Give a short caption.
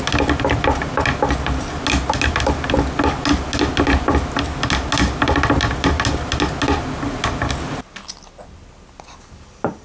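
A toasted sandwich frying in a nonstick pan, sizzling and crackling.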